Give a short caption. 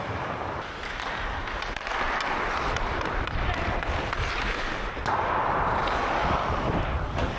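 Hockey skate blades carving and scraping across rink ice.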